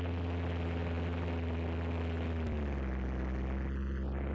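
Gipsy Major engine sound of a model de Havilland Tiger Moth biplane in flight, running steadily, its pitch dropping a little about two and a half seconds in.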